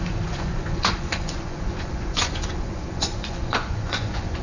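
Footsteps crunching and clicking on debris underfoot: about a dozen irregular sharp crackles over a low steady hum.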